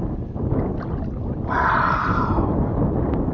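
Wind buffeting the microphone and water against a kayak, a steady low rumble, with a short rushing noise about two seconds in.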